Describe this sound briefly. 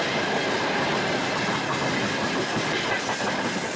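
Freight train of open-top gondola wagons rolling past close by: loud steady wheel-on-rail rumble and clatter, with a thin high ring held over it.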